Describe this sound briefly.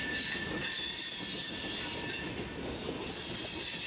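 Loaded coal hopper cars rolling past steadily, their wheels running on the rails, with high wheel squeals coming and going.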